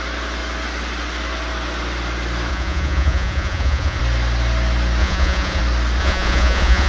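Square orbital floor machine running on bare hardwood while screening the floor: a steady electric-motor hum with a strong low drone, growing slowly louder.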